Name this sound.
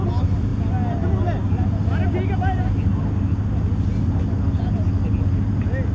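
hum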